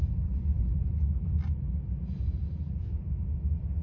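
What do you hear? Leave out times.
Steady low rumble of a car in motion heard from inside the cabin: engine and tyre road noise.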